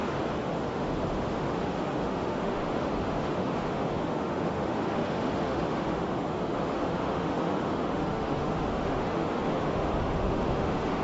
San Isidro lighthouse, wind SW 20 km/h
San Isidro lighthouse is located near Punta Arenas in Chile. It’s the southernmost lighthouse on the mainland continent. Lit in 1904, it’s part of a chain of eight century old lighthouses placed along the shores of the Strait of Magellan.
Punta Arenas, Región de Magallanes y de la Antártica Chilena, Chile, 16 March 2019